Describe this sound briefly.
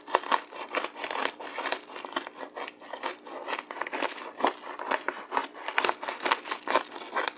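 Small scissors snipping through a kraft-paper mailer.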